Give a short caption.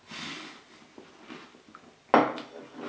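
A man eating a cookie topped with whipped cream, handling a plate.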